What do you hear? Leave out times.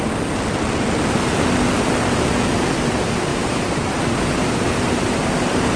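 Onboard sound of a ParkZone T-28 Trojan RC plane in flight: steady wind rush over the belly-mounted camera, with the electric motor and propeller humming a single tone underneath.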